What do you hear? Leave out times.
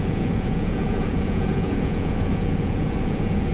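Steady drone of a New Holland CR5.85 combine harvester heard inside its cab while harvesting, with engine and threshing machinery running under load. A few constant whining tones sit over the low rumble.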